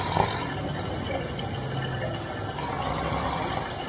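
Steady background noise with a low rumble, and a brief knock about half a second in.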